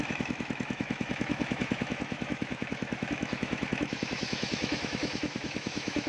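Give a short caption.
Engine-driven homemade circular-saw sawmill running with a steady, rapid throb.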